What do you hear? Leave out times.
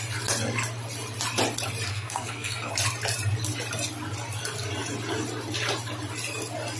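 Dried fish sizzling in hot oil in a steel pan, while a wooden spatula stirs and scrapes against the pan.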